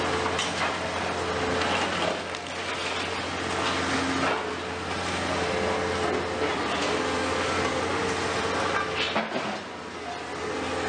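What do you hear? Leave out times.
Heavy demolition excavators running, a steady low engine drone under irregular knocking and clattering of concrete and rubble being broken and dropped.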